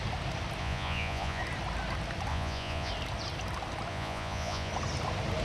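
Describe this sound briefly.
Water trickling steadily into a small garden fish pond, with scattered small drips landing on the surface.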